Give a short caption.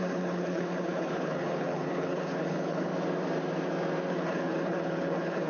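Snowmobile engine running steadily under way, its pitch shifting a little as it goes.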